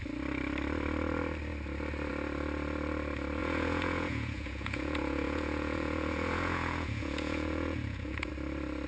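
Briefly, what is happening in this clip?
Quad (ATV) engine running at speed, its revs rising and falling, with the tyres splashing through muddy trail puddles.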